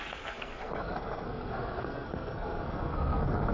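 Mountain bike riding down a dirt trail: tyres rolling over dirt with wind noise on the camera's microphone, a few light clicks and rattles, and the rumble growing louder about two and a half seconds in as speed picks up.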